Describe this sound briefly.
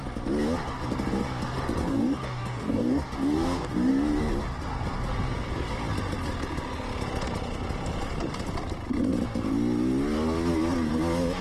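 KTM 300 EXC TPI two-stroke enduro motorcycle engine, heard close up from on board, revving hard in repeated surges. Its pitch climbs with each burst of throttle and falls back between them as the bike is ridden over a dirt course.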